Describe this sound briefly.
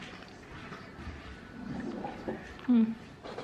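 Mouth sounds of someone eating juicy ripe mango straight from the hand: wet smacking and sucking.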